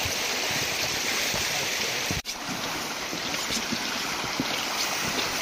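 Rushing woodland stream: a steady rush of water flowing over rocks, cutting out for an instant about two and a half seconds in.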